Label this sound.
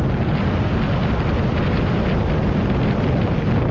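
wind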